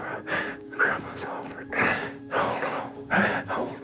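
A man's quick, heavy breaths and gasps, about two a second, from distress while reliving a frightening memory under hypnosis.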